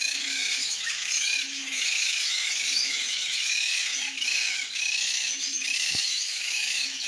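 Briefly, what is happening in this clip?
A flock of caged lovebirds chattering without a break: a loud, high-pitched mass of many overlapping shrill calls.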